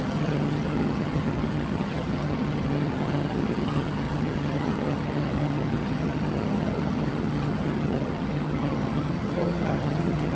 Rotuaarinaukio, Oulu, Finland - Slow day in Oulu
Ambiance in the centre of Oulu on the first proper summer weekend of 2020. Rather quiet as people spend their time elsewhere. Zoom h5 with default X/Y module.